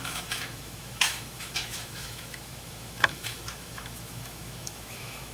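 A few faint clicks as the knitting needle and glass seed beads are handled, the sharpest about two and a half seconds in, over a low steady hum.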